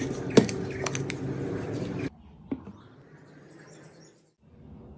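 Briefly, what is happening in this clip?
A few sharp plastic clicks and knocks from a mixer-grinder jar and its clip-on lid being handled after grinding, over a faint background hum.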